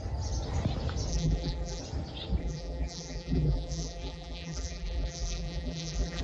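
Small birds chirping repeatedly in short high calls over a low outdoor rumble, with a couple of dull low thumps about one and a half and three and a half seconds in.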